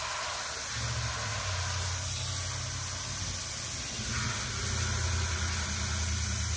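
Water running into a chicken waterer as it is filled, under a steady low mechanical hum that grows stronger about halfway through.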